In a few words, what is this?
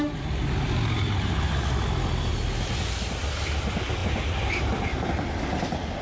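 diesel locomotive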